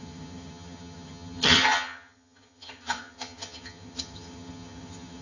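A single shot from a .22 LR bolt-action rifle about one and a half seconds in, echoing briefly in the small wooden shed. It is followed by a series of small sharp clicks as the bolt is worked to reload.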